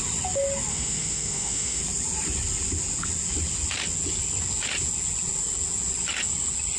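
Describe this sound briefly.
Insects keeping up a steady high-pitched drone, with about six short, sharp clicks scattered through it.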